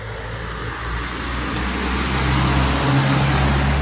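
A motor vehicle passing by: a low engine hum with road noise that swells over about three seconds and begins to fade near the end.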